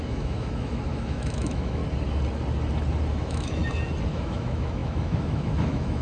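Steady low background rumble, with a few faint short clicks.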